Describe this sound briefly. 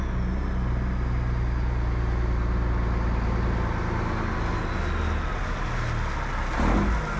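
1994 Kenworth T600's 12.7-litre Detroit Diesel engine pulling hard, revs climbing and dropping back several times as it shifts up through the gears.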